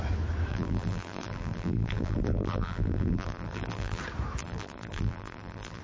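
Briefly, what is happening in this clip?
Wind gusting on the microphone in irregular low rumbles, with a few faint knocks.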